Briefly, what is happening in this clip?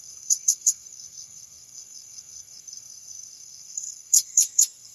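Small birds calling: sharp, high-pitched chirps, some single and some in quick runs of five or six, over a steady high insect drone.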